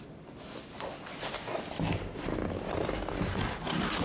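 A cardboard box being handled and opened by hand: rubbing and scraping of cardboard starting about half a second in, with several sharp knocks of the flaps and lid.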